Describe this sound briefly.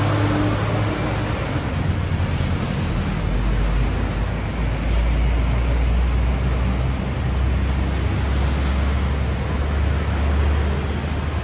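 City street traffic, with vehicles running past.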